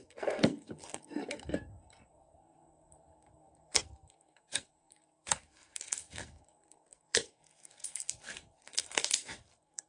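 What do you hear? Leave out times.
Hands squishing, pressing and stretching glossy slime.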